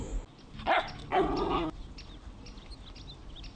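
A short rushing noise, then a dog barking twice, about half a second in and again half a second later. Faint bird chirps follow.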